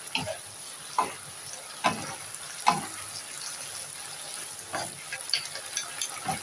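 A wooden spatula and a metal fork tossing and stirring spaghetti in a non-stick frying pan, with irregular knocks and scrapes of the utensils against the pan over a faint steady hiss.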